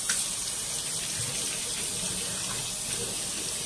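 A bathroom sink tap turned on and left running, the water falling steadily into the basin; it starts abruptly at the beginning.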